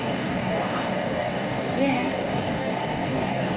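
Electric stick vacuum cleaner running steadily, with its motor holding one even hum and hiss.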